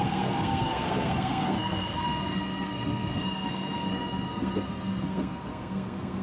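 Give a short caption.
Electric metro train passing close by: wheel-on-rail rumble and clatter under the whine of its traction motors. The whine sags slightly in pitch.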